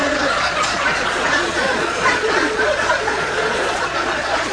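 An audience laughing and chuckling, many voices at once, with some chatter mixed in.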